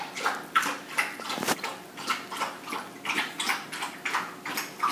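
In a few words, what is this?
dog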